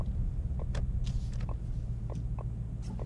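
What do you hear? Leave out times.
Ford Mustang Bullitt's turn signal ticking in a clip-clop rhythm, the sound of a horse at a walk, over the steady low rumble of its 5.0-litre V8 idling.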